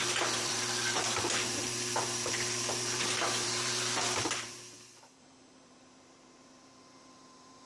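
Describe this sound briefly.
Automatic needle bearing assembly machine running: a steady mechanical hum with irregular clicks and clacks as its parts cycle.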